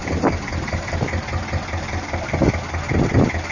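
Boat engine running at idle with a steady low throb, and a few short, sharper sounds over it about half a second in and near the end.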